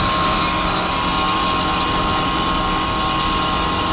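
Emotator 1200 antenna rotator's 24-volt DC motor and gear train running steadily at high speed, the direction switch locked on, as the rotator turns.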